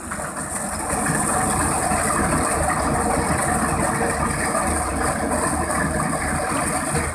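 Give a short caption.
Tractor diesel engine running under load with a mounted reaper cutting through tall crop stalks, a dense mechanical noise that grows louder as the machine draws closer.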